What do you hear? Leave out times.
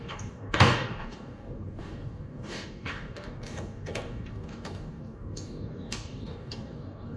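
Hand tools and metal parts clicking and clanking in irregular knocks during work on an engine.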